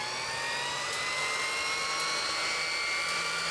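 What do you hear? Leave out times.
Home-made jet engine starting up. The turbine spools up with a rising whine.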